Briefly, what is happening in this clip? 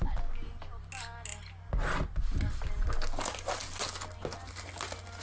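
Cardboard shipping case being handled and its packing tape torn.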